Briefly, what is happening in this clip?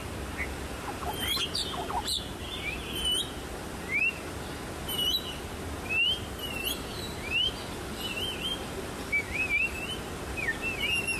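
Bali myna calling.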